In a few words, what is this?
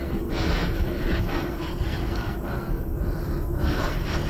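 breathing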